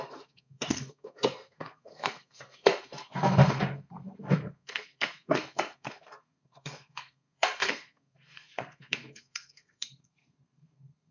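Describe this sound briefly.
A trading-card tin and the cardboard box inside it being handled and opened on a glass counter: a run of irregular clicks, taps and light knocks.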